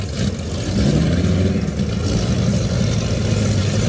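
Drag-racing cars' engines running at the start line, a Corvette V8 and a turbocharged Opala six-cylinder, as a deep rumble that grows louder about a second in.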